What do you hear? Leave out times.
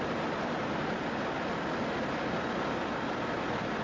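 Tour helicopter in steady cruising flight: its turbine engine and rotor make a loud, unbroken noise with a thin steady whine on top.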